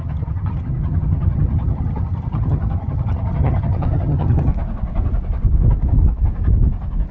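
Wind buffeting the microphone in a loud, uneven rumble, with the breathy exhaust of a distant steam locomotive working along the line.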